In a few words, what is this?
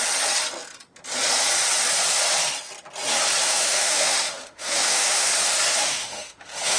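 knitting machine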